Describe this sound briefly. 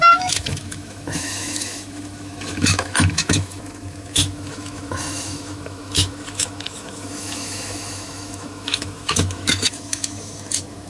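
Sharp metallic clicks and clinks, irregularly spaced, as a small diecast model car is taken apart with a hand tool, its baseplate being pried loose.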